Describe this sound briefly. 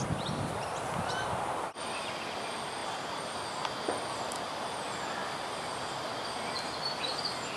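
Steady outdoor background hiss and hum by a river.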